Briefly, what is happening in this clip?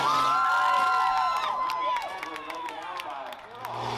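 Rough truck's engine running on the dirt track.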